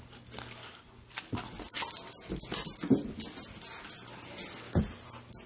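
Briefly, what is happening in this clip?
Two Siberian huskies playing.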